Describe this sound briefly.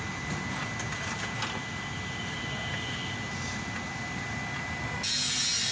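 Steady repair-shop background noise with a constant high whine and a few light clicks.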